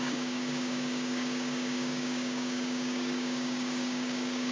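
Steady electrical hum with a constant hiss: one held tone with fainter tones above it, the recording's background noise between spoken passages.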